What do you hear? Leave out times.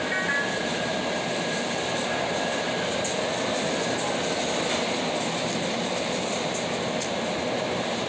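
Steady, loud mechanical rolling noise.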